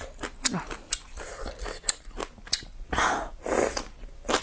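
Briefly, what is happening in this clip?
Close-up crunching and chewing of shredded spicy pickled vegetable roots: many short crisp crunches throughout.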